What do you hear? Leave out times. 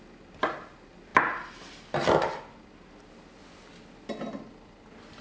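Chef's knife chopping shiitake mushrooms on a wooden cutting board.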